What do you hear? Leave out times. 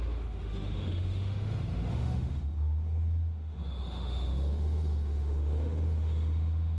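Leopard 1 main battle tank's 10-cylinder MTU multi-fuel diesel engine running with a loud, steady low drone as the tank drives past on its tracks.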